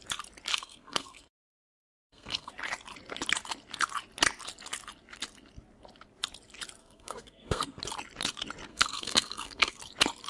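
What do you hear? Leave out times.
Close-miked eating: wet chewing and crunching of food, with irregular mouth clicks and smacks.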